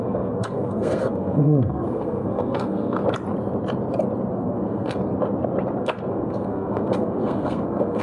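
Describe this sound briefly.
A person chewing and biting into pork leg meat, with many quick wet mouth clicks and smacks.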